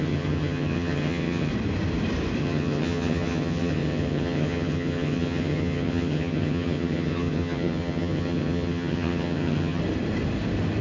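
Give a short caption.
Norfolk Southern double-stack intermodal train's container cars rolling past close by: a steady, heavy rumble of steel wheels on rail.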